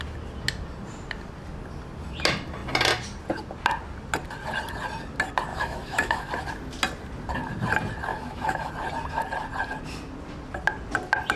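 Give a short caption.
Wooden spoon stirring and scraping in a small metal saucepan as butter melts in oil, with many light clicks of the spoon against the pan.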